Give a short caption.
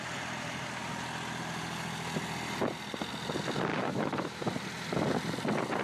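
Massey Ferguson tractor's engine running steadily while pulling a seed drill, growing louder as it comes closer.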